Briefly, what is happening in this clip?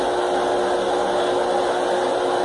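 Electrolux LF11 top-loading washing machine spinning its basket, the motor and belt drive giving a steady whirring hum.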